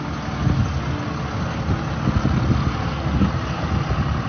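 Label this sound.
diesel engine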